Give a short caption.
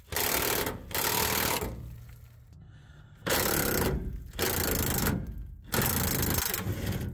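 Impact wrench hammering on a 13 mm fuel-tank strap bolt in about five short bursts, backing the bolt out of the frame.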